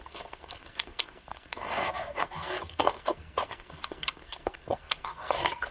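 Close-up eating sounds: biting and chewing a meat-stuffed green pepper, wet crunching with many small clicks. Two longer rushes of noise come through, the first about two seconds in and the second near the end.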